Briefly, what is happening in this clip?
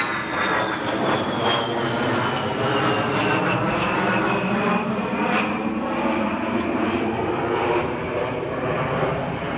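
Fairchild A-10 Thunderbolt II's twin turbofans whining as the jet flies overhead.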